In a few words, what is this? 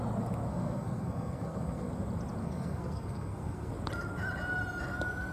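crossing bell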